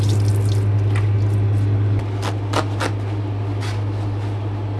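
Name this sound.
faucet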